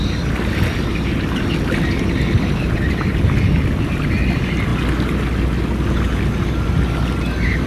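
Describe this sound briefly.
Passing ships' engines making a low, steady drone, with water washing along their hulls.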